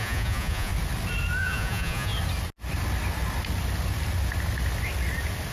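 Open-air ground ambience: a steady low wind rumble on the microphone with a few faint bird chirps. The sound cuts out completely for a moment about two and a half seconds in.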